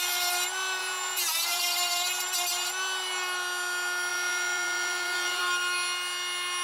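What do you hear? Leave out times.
Milwaukee M12 cordless rotary tool with a cut-off disc running at high speed, cutting into the plastic end of a BMW AUC air-quality sensor.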